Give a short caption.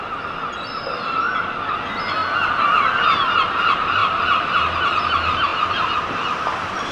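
A flock of gulls calling over and over in loud, rapid squawking series.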